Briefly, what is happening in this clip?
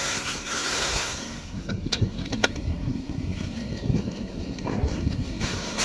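Corded electric drill boring holes through a rubber conveyor belt for the belt's bolt-on joining clips.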